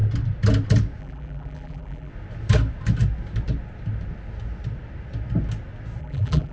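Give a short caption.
Handling noise from a chipboard drawer pedestal being assembled: scattered knocks, clicks and scrapes of particleboard panels and metal drawer runners as a drawer is fitted into the cabinet.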